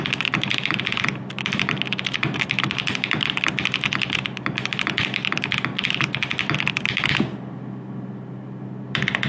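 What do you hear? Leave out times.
Continuous fast typing on a KBDFans Tofu60 2.0 mechanical keyboard with stock Gateron Baby Raccoon linear switches, a carbon fibre plate, XMI Thai keycaps and no foam.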